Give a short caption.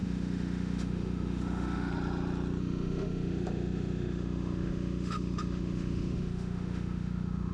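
An engine idling steadily, a constant low hum that holds one pitch, with a few scattered light clicks over it.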